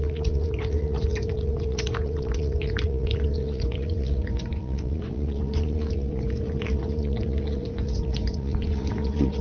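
Several kittens and a cat eating together from one plate: faint, scattered small clicks of chewing and lapping over a steady low hum.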